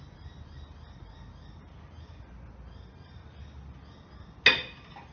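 A crow cawing twice, loud and harsh, about a second apart near the end, over faint high chirping of small birds.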